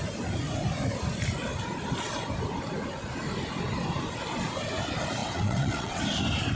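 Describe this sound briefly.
Small sea waves washing in on a flat sandy beach: a steady noisy rush of surf, with wind rumbling unevenly on the microphone.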